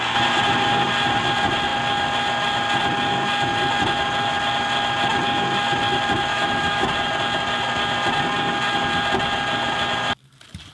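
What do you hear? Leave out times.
Cuisinart ICE-30BC ice cream maker running.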